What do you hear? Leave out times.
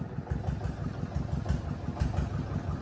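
An engine running steadily with a fast, even pulsing beat.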